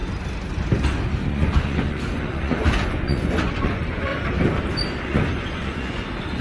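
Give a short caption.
Heritage railway passenger carriages rolling slowly past at close range: a steady low rumble with irregular clicks and knocks from the wheels over the rail joints. A few brief, thin, high wheel squeals come in now and then.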